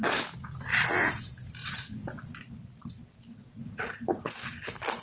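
A few short, separate bursts of biting and slurping at a juice-filled bundle of plastic wrap held to the lips, with the plastic crinkling.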